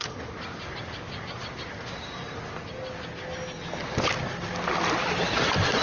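Hooked bass splashing and thrashing at the surface as it is reeled in close to the boat, the splashing building and growing louder through the last few seconds; a sharp click sounds about a third of half a second in.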